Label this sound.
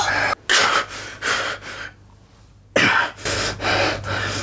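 breathing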